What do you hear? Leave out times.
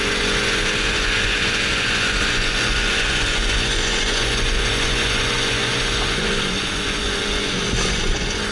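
Small 110cc quad's four-stroke single-cylinder engine running steadily under way, its pitch stepping slightly up or down a few times as the throttle changes. A steady hiss of wind and tyres on gravel runs under it.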